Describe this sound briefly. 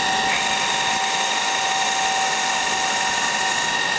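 MSI ChamferMate chamfering machine's turning head running with a steady whine.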